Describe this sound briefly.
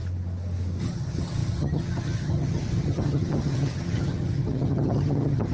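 Wind buffeting the microphone on a moving boat, over the steady low hum of the boat's engine and rushing water.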